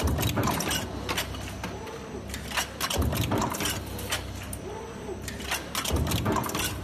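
Automated transfer stamping press line running, with a steady machine hum. A burst of metallic clanking and clattering comes about every three seconds, three times, as the press cycles and the transfer fingers shift the stamped parts.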